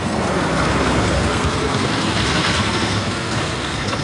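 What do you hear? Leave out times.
Batter-dipped raw banana slices (banana bajji) deep-frying in a wide wok of hot oil.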